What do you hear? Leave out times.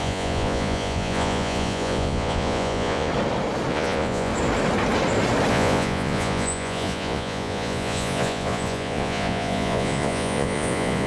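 Southern Class 377 Electrostar electric multiple unit running through the station close by, with wheels clattering over rail joints and a steady high whine over the rumble.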